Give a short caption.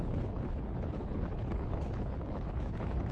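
Passenger train running at speed across a railway bridge, heard from an open coach door: a steady rumble of wheels on rails under a heavy rush of wind on the microphone.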